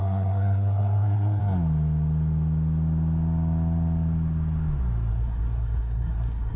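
Car engine pulling through the gears: its pitch climbs steadily, then drops sharply about one and a half seconds in and again about four and a half seconds in as the gears change, and jumps back up near the end.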